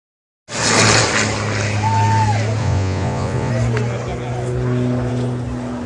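Aerobatic propeller plane's engine droning as it flies past, loudest about a second in and slowly fading as it climbs away, with onlookers' voices mixed in.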